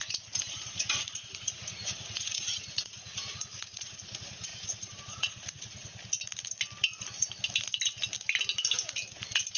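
Papad-wrapped samosas sizzling and crackling in hot oil in an iron kadai, as a metal slotted spoon scrapes and clinks against the pan lifting them out.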